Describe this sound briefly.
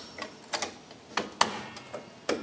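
Irregular sharp metallic clicks and clinks of a brake spring tool working a shoe return spring onto the anchor pin of a drum brake, steel tool against spring and brake hardware.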